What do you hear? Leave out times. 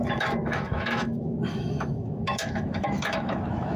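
Large screwdriver being levered against a 2016 Dodge Journey's front lower control arm, with irregular metallic clicks, knocks and scrapes as it pushes the arm out of its rubber bushing.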